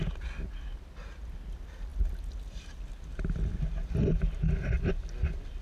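A dog wading and splashing in shallow lake water, with a few louder splashes in the last two and a half seconds over a low rumble.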